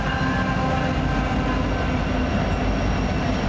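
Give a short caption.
Union Pacific freight train passing at speed behind a GE ES44AC and two EMD SD70ACE diesel locomotives.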